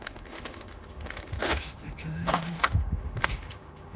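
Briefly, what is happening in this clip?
A plastic zip-top bag of marinated meat crinkling and rustling as gloved hands handle, open and empty it. There is also crackling from the aluminium foil pan that the meat is tipped into.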